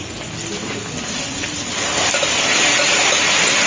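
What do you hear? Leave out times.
Food sizzling as it is stir-fried in an aluminium wok, with a metal spatula scraping and knocking against the pan.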